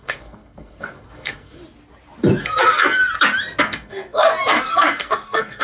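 A woman laughing hard in loud, repeated bursts that start about two seconds in, after a quieter stretch with a few faint clicks.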